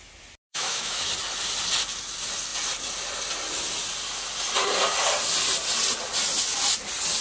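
Firefighter's hose jetting water onto burning rubble: a loud, steady hiss that starts abruptly about half a second in and swells around four and a half seconds in.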